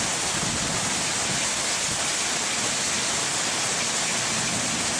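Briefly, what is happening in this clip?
Heavy rain pouring down in a violent storm, a dense steady hiss.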